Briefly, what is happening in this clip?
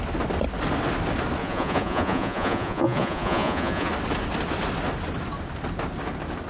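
Coffee-making sounds in a car over steady rain: a few sharp clicks and knocks.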